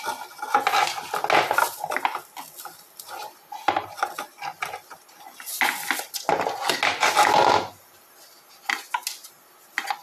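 Irregular light clinks, taps and scrapes of a soldering iron and metal tools against a computer motherboard during desoldering, busiest for about eight seconds, then only a few sparse ticks.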